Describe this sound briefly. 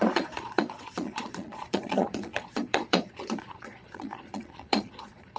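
Steel spoon scraping and clinking against a stainless steel saucepan in quick, irregular strokes while stirring boiling, foaming sugar syrup.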